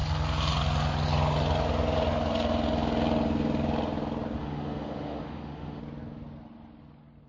Sound effects > Vehicles
An AD-4 Skyraider passing by. Recorded at the Military Aviation Museum at Virginia Beach in Summer 2021.